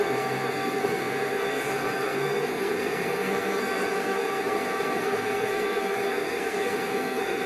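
Steady machine-shop hum: running machinery gives several steady tones over an even hiss, with no distinct knocks or strikes.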